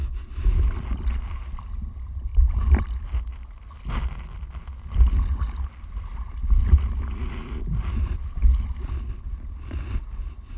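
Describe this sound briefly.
Choppy sea waves slapping and splashing around a diver floating at the surface, with water washing over the camera housing at the waterline. A low, uneven rumble of water and wind buffeting runs under the irregular sharp splashes.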